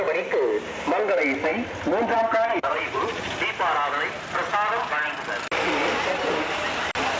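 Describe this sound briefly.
A voice over a horn loudspeaker on a mini truck, with road vehicle noise.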